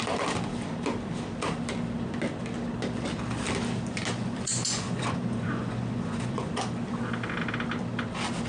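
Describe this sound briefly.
Hard plastic rings and a ring-stacking toy knocking and clicking as a dog mouths the rings and drops them onto the toy's post: irregular taps.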